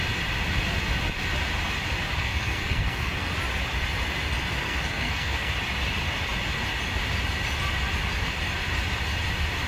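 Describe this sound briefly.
Loaded BOXNHL open freight wagons rolling past on the rails: a steady rumble and clatter of steel wheels on track, with a thin steady high whine over it.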